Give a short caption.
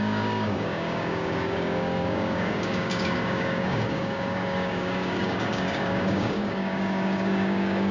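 Audi RS 3 LMS TCR race car's 2.0 TFSI turbocharged four-cylinder, heard from inside the stripped cockpit while lapping a circuit. The engine note climbs under acceleration and drops several times for gear changes and braking.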